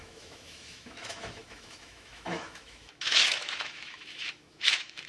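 Sheet of baking paper crinkling as it is spread out and smoothed flat on a countertop. The loud rustles come about three seconds in and again about a second later, after a few soft knocks.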